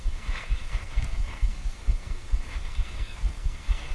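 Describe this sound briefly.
Wind buffeting the microphone of a body-worn camera, giving an uneven low rumble and thumps, with fainter intermittent whirring and rustle from a spinning reel being wound in to retrieve a lure.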